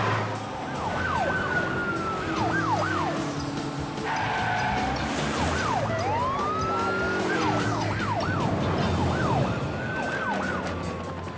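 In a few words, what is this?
police siren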